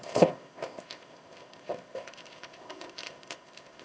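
A sharp knock about half a second in, then scattered light clicks and taps of small parts and hand tools being handled.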